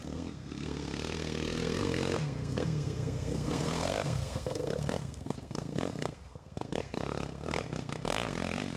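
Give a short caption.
Enduro dirt bike engines revving and labouring as the bikes climb a rocky trail one after another, with loose stones clattering under the tyres.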